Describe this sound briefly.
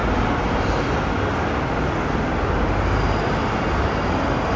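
Trains moving over the tracks of a large railway terminus, recorded on a 1980s camcorder: a steady rumble and running noise of rolling stock.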